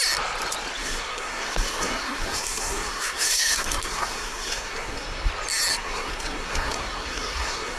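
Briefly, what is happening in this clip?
River Suir running high and fast, a steady rush of flowing water, with gusts of wind rumbling on the microphone. A few short, high-pitched sounds cut through it.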